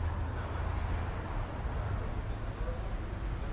cologne, altstadtufer, unter deutzer brücke
unter der deutzer bücke, mittags, fahrzeuge und strassenbahnüberfahrt
soundmap nrw: social ambiences/ listen to the people - in & outdoor nearfield recordings
29 December 2008